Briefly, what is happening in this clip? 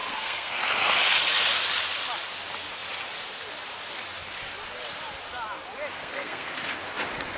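Outdoor snow-slope ambience: distant voices of people.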